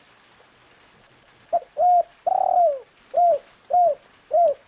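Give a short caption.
Spotted dove cooing: three short coo phrases.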